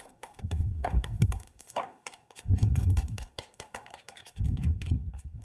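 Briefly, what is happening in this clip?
Metal spoon stirring a thick batter in a glass bowl, with many quick clinks and scrapes of the spoon against the glass, while the batter is worked smooth.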